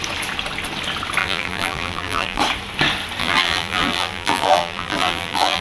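Spatula stirring thick, oily spice paste in a pan, a series of irregular wet scraping strokes starting about two and a half seconds in, over a faint steady hiss.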